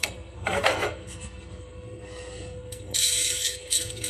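Dry-roasted flattened rice flakes scraped about in a nonstick pan, with a few short scrapes and clicks in the first second. About three seconds in, the flakes are tipped out onto a steel plate: a loud, dense rustling hiss of dry flakes sliding and pattering onto metal.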